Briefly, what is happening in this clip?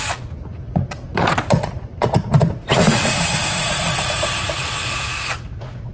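Cordless electric driver with a 10 mm socket spinning out bolts.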